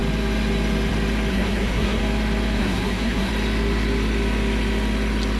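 Compact tractor's engine running at a steady speed, an even, unchanging drone.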